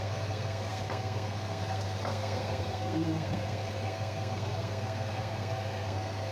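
Steady low electrical hum with fan-like noise from a running kitchen appliance, with a couple of faint clicks about half a second in and again about two seconds in.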